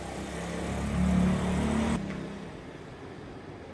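A car's engine passing by, building up over the first second, loudest for about a second and then falling away quickly just after the midpoint.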